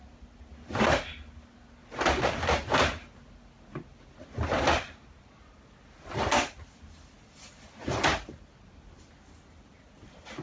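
Sharp cracks of a karate uniform snapping with fast strikes during a Goju-ryu kata, mixed with feet hitting the mat. About six cracks come a second or two apart, one of them a quick burst of three, with fainter ones near the end.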